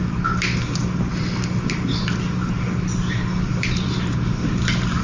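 Hand wire strippers clicking and snipping at a wire's insulation: several short, sharp clicks spread over a few seconds, the clearest about half a second in, over a steady low electrical hum.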